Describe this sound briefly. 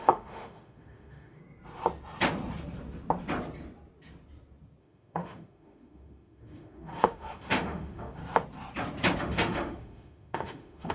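Knife cutting tomatoes on a chopping board: sharp taps of the blade against the board at an uneven pace, with runs of quick cuts between single strokes.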